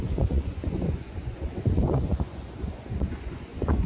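Wind buffeting the microphone in irregular gusts, a low rumble that swells and drops.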